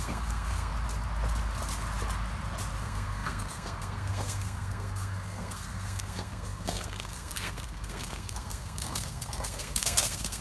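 A Great Dane scuffling and nosing through dry fallen leaves and pushing a hard plastic ball: scattered small crunches and rustles over a steady low background rumble.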